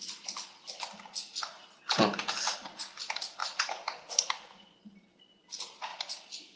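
Computer keyboard and mouse clicking: a rapid, irregular run of short taps and clicks, with one heavier knock about two seconds in.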